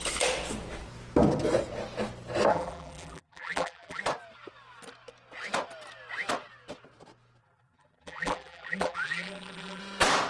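Light knocks and clicks of wooden studs being handled and set into a wall frame on a concrete floor. Near the end a DeWalt battery-powered framing nailer whirs briefly and fires a nail with one sharp bang.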